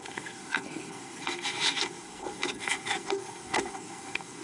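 Handling noise picked up by a camcorder's built-in microphone: a scatter of light clicks, taps and rubbing as the camera is moved around, with the sharpest click a bit under four seconds in.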